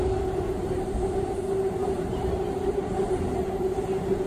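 Seoul Subway Line 2 electric train running at speed, heard from inside the carriage: a steady rumble with a constant whine.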